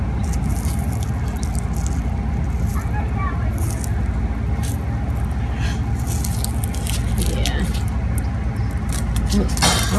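A dry flower seed head crushed between fingers close to the microphone, giving scattered crackles and rustles. Under it runs a steady low rumble.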